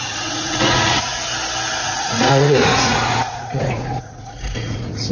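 Hair dryer switched on briefly, running as a steady hiss of fan and blown air for about four seconds before being switched off.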